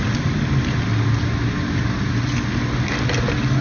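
Steady low background hum of a fast-food dining room, with a few faint clicks and rustles from eating at a table strewn with paper wrappers.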